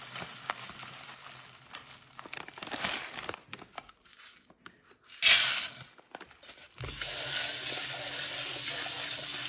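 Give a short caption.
Dry freekeh grains poured from a bag into a rice cooker's metal inner pot.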